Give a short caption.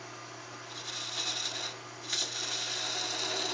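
Sharpened steel pipe, a vacuum cleaner extension wand beveled on a grinder, scraping and shaving spinning wood on a lathe to form a spherical bead.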